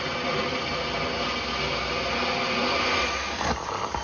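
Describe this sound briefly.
Cordless DeWalt drill running a bi-metal hole saw up through a travel trailer's wooden floor, a steady whirring grind as it cuts.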